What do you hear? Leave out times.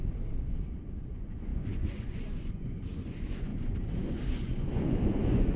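Wind buffeting the action camera's microphone in tandem paraglider flight.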